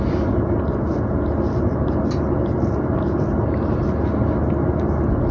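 A steady low rumble, with faint soft ticks of a cat licking its fur scattered through it.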